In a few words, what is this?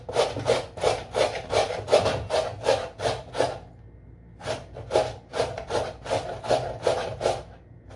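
grater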